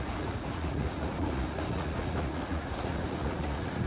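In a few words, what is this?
steam whistle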